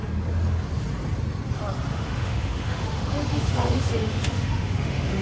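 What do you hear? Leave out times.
Road traffic on a city street: a steady low rumble of passing cars, with faint voices of people walking nearby.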